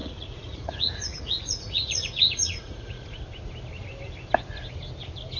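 A kitchen knife tapping against a wooden cutting board a few times as meat is cut, with small songbirds chirping; a quick run of high, falling chirps comes between about a half and two and a half seconds in.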